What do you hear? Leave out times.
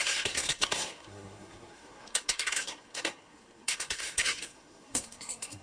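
A cooking utensil clinking and scraping in an aluminium wok while a stir-fry of whelks, pineapple and vegetables is stirred: scattered sharp clinks.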